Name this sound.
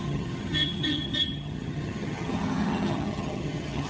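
horn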